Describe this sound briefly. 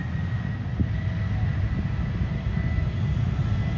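Boeing 737-800 freighter's CFM56-7B turbofan engines spooling up for takeoff.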